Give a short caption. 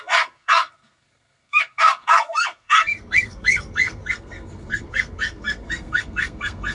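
Reactive Border Terrier barking nonstop from a crate in a van, a sign of high arousal.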